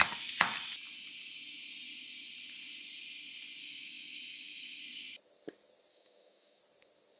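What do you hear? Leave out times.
Chef's knife chopping green onion on a wooden cutting board.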